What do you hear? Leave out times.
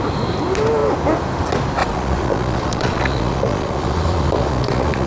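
Squeegee and fingers working wet paint protection film, pressing out the tack solution.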